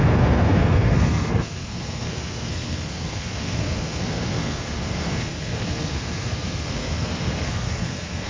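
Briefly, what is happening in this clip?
Compressed-air paint spray gun hissing steadily over a constant rush of air.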